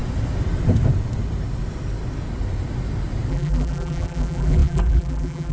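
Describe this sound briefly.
Steady low road and engine rumble inside a moving car's cabin on an open highway, with a few faint brief clicks.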